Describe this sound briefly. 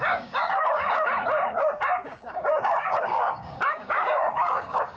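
Several small dogs barking and yipping nonstop in a scuffle, their calls overlapping with hardly a break.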